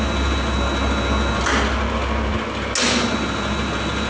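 Elektra Beckum MIG welder running gasless flux-cored wire, its arc sputtering with sharp cracks about a second and a half apart over a low hum rather than burning steadily. This is the sign of an irregular wire feed, which shoots wire and then starves it until the wire sticks.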